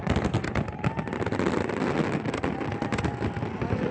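Fireworks display: many shells and comets bursting at once, a dense unbroken rattle of pops and bangs.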